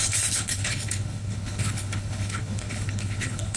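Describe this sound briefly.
Scattered light clicks and taps of plastic parts as an LED TV's white backlight reflector sheet is worked loose with fingers and tweezers and lifted away.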